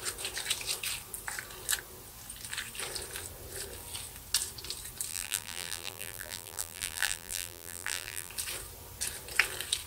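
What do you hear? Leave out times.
Slime squished and kneaded by hand: faint, irregular sticky crackles and small pops.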